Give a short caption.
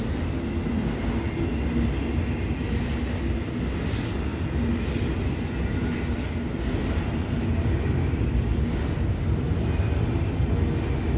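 Freight train of autorack cars rolling steadily past: a continuous rumble of steel wheels on rail.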